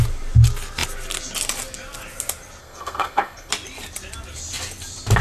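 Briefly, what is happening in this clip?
Irregular clicks and knocks from hands working at a desk and computer keyboard.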